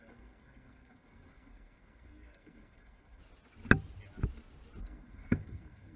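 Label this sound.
boat knocks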